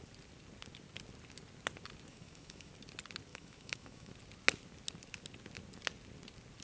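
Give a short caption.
Wood campfire of split logs burning, crackling with irregular sharp pops, a few much louder than the rest, over a soft, steady low background noise.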